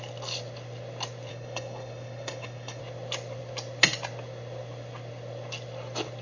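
Close-up eating with metal chopsticks and spoon: chewing, with scattered small clicks and one sharper click about four seconds in, over a steady low hum.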